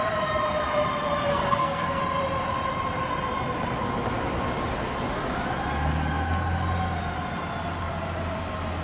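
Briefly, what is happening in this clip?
Fire apparatus siren winding down.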